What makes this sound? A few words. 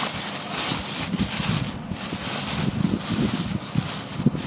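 plastic bag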